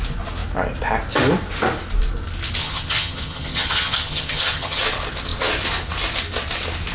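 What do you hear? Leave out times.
Plastic trading-card pack wrapper being torn open and crinkled by hand, in many short crackles.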